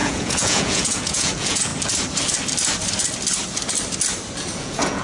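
Steel ratchet-strap buckle being worked to tighten a strap: a run of quick metal clicks and rattles as the handle is cranked and the webbing pulled tight.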